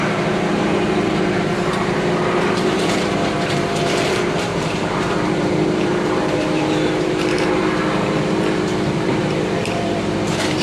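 Steady hum of a running motor, with scattered light clicks and scrapes from knife work.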